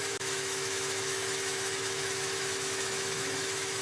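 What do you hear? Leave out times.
Boxford lathe running while a parting-off tool cuts into a spinning aluminium bar.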